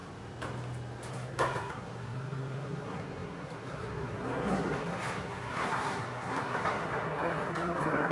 Lisbon, Travessa de São Bartolomeu - makeshift roof
sound nature of a scraggy scaffolding, a few stories high. on top of it a makeshift roof made of random wooden and random boards. due to strong wind the whole roof bounces, rattles and bangs against the pipes of the scaffolding. also sounds of a nearby restaurant.